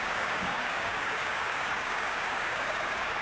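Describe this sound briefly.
Audience applauding: dense, steady clapping that sets in right after the speaker's words and keeps going.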